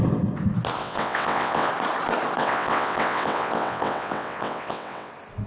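A small group applauding, with one pair of hands close to the microphone clapping loud, even claps a little over three times a second. The applause dies away about four and a half seconds in.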